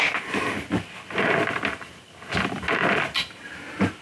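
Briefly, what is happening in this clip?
Resin model-kit parts being handled and fitted together by hand.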